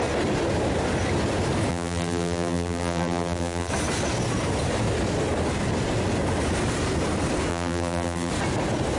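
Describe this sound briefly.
Freight train's covered hoppers, tank cars and boxcar rolling past close by: a steady, loud rumble of steel wheels on rail, with clicks as the wheels cross rail joints.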